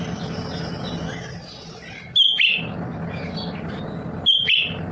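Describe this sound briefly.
Caged cucak ijo mini (a green leafbird) calling.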